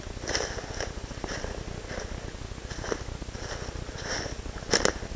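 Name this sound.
footsteps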